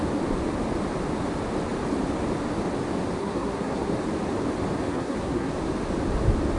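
Steady rush of river water pouring through rocky rapids into a pool.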